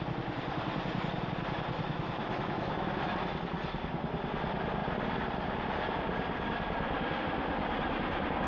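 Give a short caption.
Two Boeing CH-47F Chinook twin-turbine tandem-rotor helicopters flying over, their rotor blades beating rapidly over the turbine whine.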